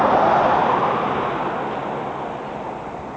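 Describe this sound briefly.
A vehicle passing on the road.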